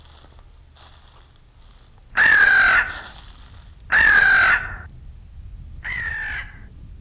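A crow cawing: two faint calls, then three loud harsh caws about two seconds apart, the last a little softer.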